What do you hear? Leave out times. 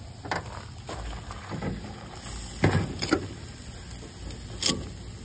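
Metal tongs setting grilled oysters in their shells down into a disposable aluminium foil pan: a series of sharp knocks and clatters of shell and tongs on thin foil.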